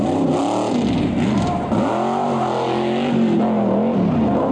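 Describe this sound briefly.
Ford Bronco tuff truck's engine revving hard, its pitch climbing and dropping again and again as the throttle is worked on and off.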